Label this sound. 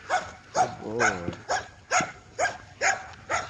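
dog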